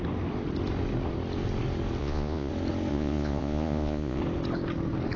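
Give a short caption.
Dirt bike engine running along a trail, its pitch rising and falling with the throttle, over a low rumble of wind on the microphone and the rattle of the bike over rough, muddy ground.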